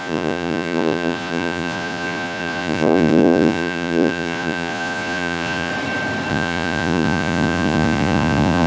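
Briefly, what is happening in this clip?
Freight locomotive's air horn sounding a chord of several tones in three blasts: a long one, a short one.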